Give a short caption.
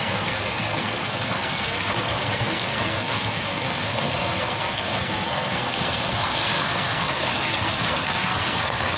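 Small stream flowing, a steady water hiss.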